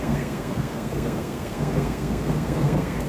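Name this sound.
thunder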